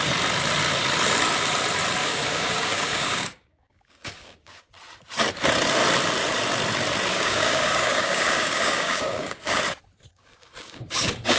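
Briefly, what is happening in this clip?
Electric drill driving long screws into a pine frame.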